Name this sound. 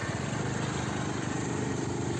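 scooter engine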